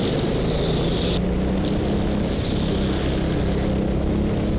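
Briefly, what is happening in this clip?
Go-kart engine running hard, its pitch rising and falling as the driver brakes and accelerates through the corners, with repeated tyre squeals from the karts sliding on the smooth indoor track floor.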